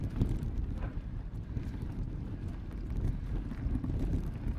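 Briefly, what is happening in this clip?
Wind rushing over the microphone while riding a mountain bike, with tyre rumble and small rattles.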